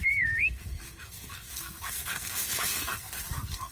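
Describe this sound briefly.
A dog whimpering in short, high, wavering whines, over the rustle and footfalls of walking through tall grass.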